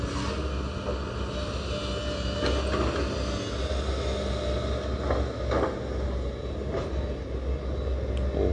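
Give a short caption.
Sumitomo hydraulic excavator's diesel engine running with a steady low drone as the machine lifts and swings a bucket of mud.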